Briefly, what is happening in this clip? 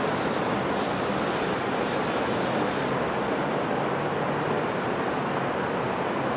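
A JR West KiHa 189 series diesel express train passing on elevated track, a steady rumble and rush of engines and wheels on rail.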